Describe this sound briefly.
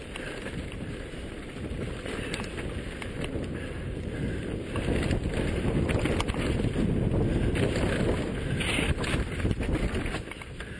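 Wind buffeting the microphone of a mountain bike moving downhill, with a steady low rumble and frequent small rattles and knocks as the bike runs over rough, rocky ground.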